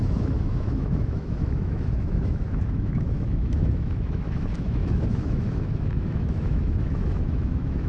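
Wind rushing over the camera microphone at speed, mixed with a mountain bike's knobby tyres rolling fast over loose gravel. A couple of sharp ticks sound near the middle.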